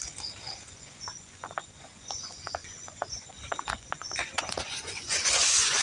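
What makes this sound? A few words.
footsteps on leaves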